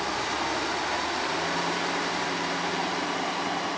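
Kubota M6040SU tractor's diesel engine running steadily under load while it drives a rotary tiller through wet paddy mud. A steady low hum comes through more clearly about one and a half seconds in.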